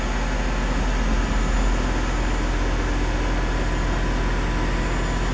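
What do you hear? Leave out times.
Steady low mechanical hum with an even hiss over it, running without change.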